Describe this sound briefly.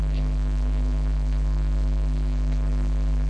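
Steady low electrical mains hum picked up on the recording line, unchanged throughout.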